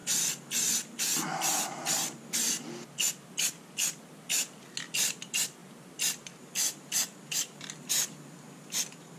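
Aerosol spray paint can sprayed in many short bursts of hiss, about two or three a second, laying down a camouflage pattern.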